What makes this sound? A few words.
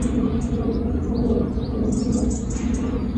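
bird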